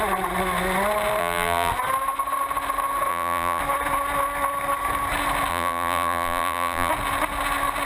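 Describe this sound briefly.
Motor of a Miss Geico RC racing catamaran running at full speed with a steady high-pitched tone over the hiss of spray and wake.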